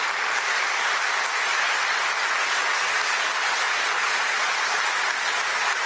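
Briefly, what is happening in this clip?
A large audience applauding steadily.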